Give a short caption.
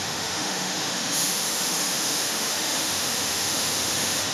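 Makino V33 vertical machining center running: a steady machine hum under a hiss that swells and eases several times.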